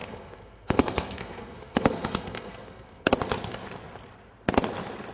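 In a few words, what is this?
firework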